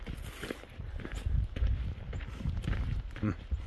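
A hiker's footsteps on a dirt trail, in an uneven walking rhythm on an uphill climb, with low bumps from the handheld phone. A brief voiced breath or grunt comes about three and a half seconds in.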